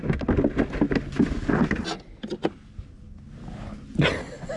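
A quick run of clattering knocks and rattles for about two and a half seconds, then quieter, with a couple of sharper knocks near the end.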